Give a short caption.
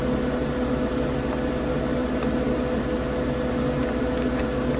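Steady machine hum with a faint held tone, and a few faint clicks scattered through it.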